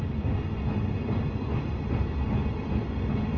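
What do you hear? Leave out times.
Sleeper express train running on the rails, heard from inside the car.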